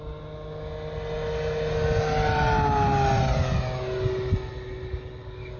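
Electric RC model airplane, a PC-9 powered by a brushless outrunner motor turning a three-blade 16x10 propeller, making a pass: the motor and propeller whine grows louder to a peak about halfway through, drops in pitch as it goes by, then fades. A steady low rumble runs underneath.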